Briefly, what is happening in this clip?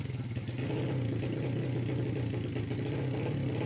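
Yamaha Jupiter Z drag bike's single-cylinder four-stroke engine, bored up to 200cc, running loud and steady through its open racing exhaust.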